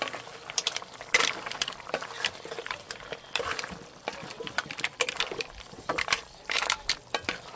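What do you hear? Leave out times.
A spatula stirring mussels, shrimp and sweet-corn chunks in a metal wok, with irregular clinks and scrapes of the spatula and shells against the pan.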